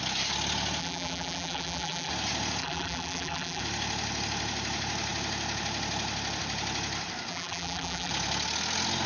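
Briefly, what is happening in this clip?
Mahindra 365 DI tractor's diesel engine running, mostly at idle.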